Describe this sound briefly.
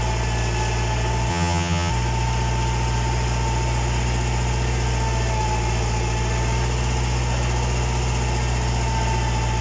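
Tractor diesel engine running steadily under load while pulling a subsoiler through hard, compacted soil, heard from inside the cab, with a faint steady whine above the engine note. The engine is coping easily with the deep pull.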